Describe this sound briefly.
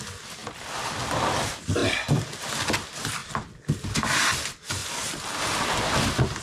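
Long cardboard box being tipped and shaken as a hardshell guitar case slides out of it: cardboard scraping and rustling, with several heavy thunks against a tabletop.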